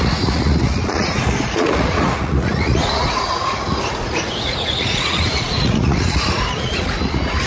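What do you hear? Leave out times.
Electric radio-controlled cars running on a dirt track: motor whine rising and falling with the throttle over tyre and dirt noise.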